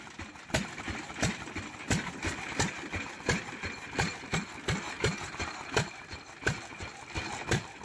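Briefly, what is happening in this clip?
Two antique hit-and-miss stationary gas engines, a 3 hp Fairbanks-Morse Z and a 2 hp Novo, running together.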